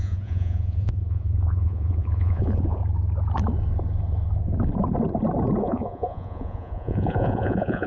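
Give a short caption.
Scuba regulator breathing underwater.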